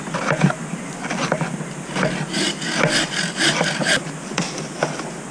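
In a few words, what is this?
knife chopping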